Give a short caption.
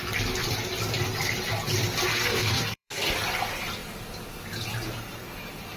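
Freshly blended carrot juice being strained and poured from a steel tumbler into a glass.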